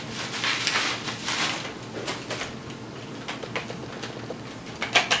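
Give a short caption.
Bubble wrap rustling and crinkling as it is pulled off a resin ball-jointed doll.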